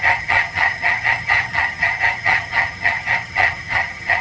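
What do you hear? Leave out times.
SoundTraxx Tsunami sound decoder in an Sn3 brass K-27 model steam locomotive playing steam exhaust chuffs through its small speaker.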